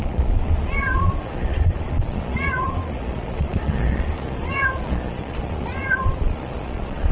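A kitten meowing: four short, high-pitched meows, each rising and falling in pitch, about every one and a half seconds.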